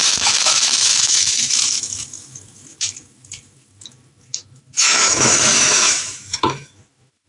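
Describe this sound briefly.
Hot spice tempering (tadka) sizzling.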